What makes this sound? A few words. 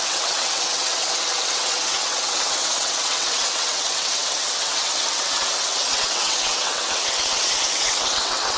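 wind and spray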